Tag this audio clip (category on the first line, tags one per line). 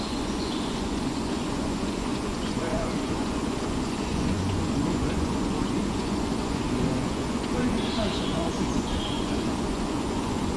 Soundscapes > Nature
weather-data
sound-installation
artistic-intervention
data-to-sound
soundscape
raspberry-pi
nature
phenological-recording
field-recording
alice-holt-forest
Dendrophone
modified-soundscape
natural-soundscape